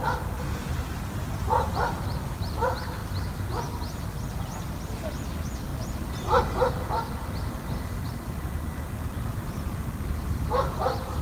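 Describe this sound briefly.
A dog barking in scattered short bursts of a few yaps each, with small birds chirping faintly and high. A steady low background rumble runs underneath.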